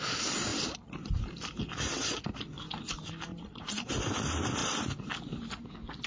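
Someone eating instant cup noodles: a plastic fork clicks and scrapes in the paper cup among small chewing sounds. Two longer hissing sounds, about half a second in and again near the middle, are the loudest part.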